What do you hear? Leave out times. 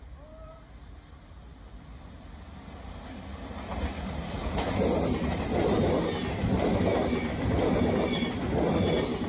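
SBB IC2000 double-deck passenger train passing through the station at speed.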